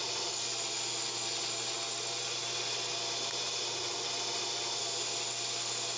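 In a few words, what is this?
lathe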